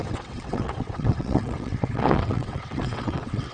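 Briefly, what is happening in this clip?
Spinning reel being cranked fast to retrieve line with a hooked mullet, giving a busy mechanical rattle over wind rumble on the microphone.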